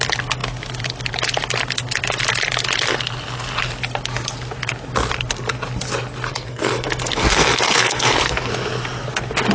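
Paper burger wrapper crinkling in the hands as a burger is held and bitten, with scattered small crackles and clicks. A louder burst of paper rustling comes about seven and a half seconds in.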